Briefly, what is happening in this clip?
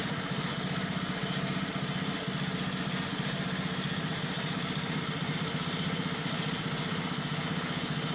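Small engine-driven air compressor running steadily at a constant speed, with the hiss of a paint spray gun over it.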